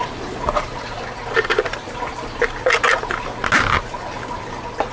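Small clear plastic case of TSA luggage-lock keys being handled: a scattering of light clicks and rattles, the loudest nearly four seconds in.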